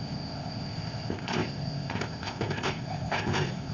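Sany SY55C mini excavator running steadily, a low engine hum with a thin high whine over it, broken by several sharp clicks and knocks from the working machine, the loudest about a second and a half and three and a half seconds in.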